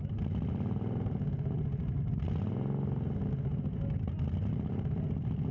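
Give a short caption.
Demolition derby car engine idling, loud and close, with a steady low rumble that hardly changes.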